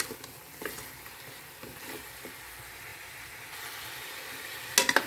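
Chicken pieces frying in a pot, a steady sizzle as they brown to a golden colour in their own fat and onion rather than in oil. A few sharp knocks of a utensil against the pot near the end.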